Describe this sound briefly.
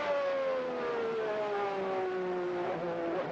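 McLaren-Honda 3.5-litre V12 Formula One engine heard from the cockpit. Its high-pitched note sinks slowly.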